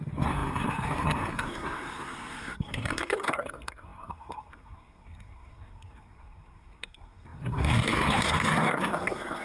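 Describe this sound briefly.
Scuba regulator exhaust bubbles heard underwater.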